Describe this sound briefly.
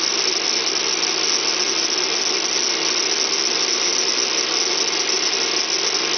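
Bosch angle grinder mounted on a small lathe, running steadily with its wheel grinding a hardened steel ball screw that the lathe turns against it. It is a constant, even whine with a grinding hiss, and it does not change.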